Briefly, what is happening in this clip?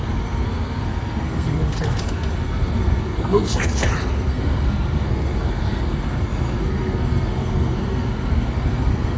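Road and engine noise inside a moving car's cabin.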